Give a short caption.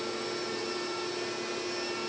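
CNC router with a DeWalt router as spindle milling a carbon fiber sheet, with its dust extraction running. A steady whine sits over the steady rush of the vacuum.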